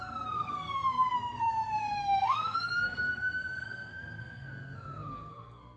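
Emergency-vehicle siren wailing: its single tone falls slowly, sweeps back up sharply about two seconds in, holds, then falls again and fades out near the end, over a low rumble.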